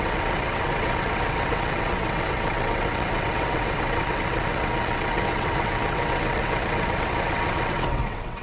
Soundscapes > Other
Car Volvo XC40 Ext Start Run Stop. Zoom H1n
XC40, Car, Volvo, Stop, Run, Start, Ext